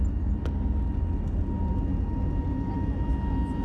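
Jet airliner's engines and rolling noise heard from inside the cabin while the plane moves along the runway: a heavy, steady low rumble with a faint even high whine over it.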